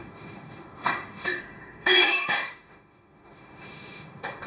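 Metal kitchen bowls and utensils clinking and knocking against one another in several separate strikes. The loudest clink comes about two seconds in and rings on briefly.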